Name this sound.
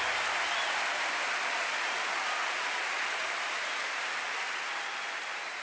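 audience applause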